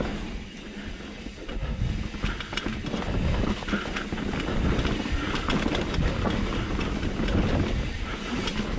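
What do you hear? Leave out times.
Mountain bike descending a rough dirt and rock trail: steady rumble of knobby tyres on dirt, with frequent knocks and clatter as the bike rattles over roots and rocks.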